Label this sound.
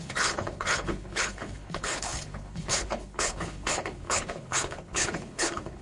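ratchet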